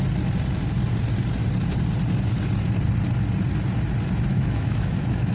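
Steady low rumble of road vehicle noise, unchanging throughout.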